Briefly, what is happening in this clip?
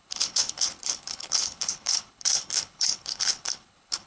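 3x3 speed cube being turned fast by hand: a quick, uneven run of sharp plastic clicks as the layers snap round.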